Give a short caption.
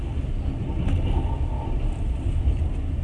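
Steady low rumble of a moving passenger train heard from inside the carriage, with a few faint clicks.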